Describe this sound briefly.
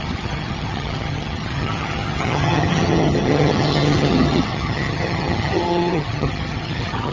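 Steady rush of a rocky mountain stream.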